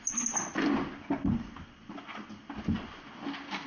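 Kittens scampering and pouncing on a hard floor and rug: a run of soft thumps and scuffles, loudest in the first second and a half, with a brief high rattle about half a second in.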